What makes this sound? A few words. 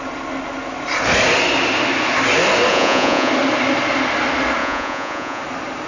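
truck engine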